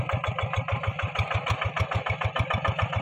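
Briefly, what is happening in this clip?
The single-cylinder diesel engine of a two-wheel hand tractor chugging steadily under load as it pulls a furrowing implement through wet rice stubble.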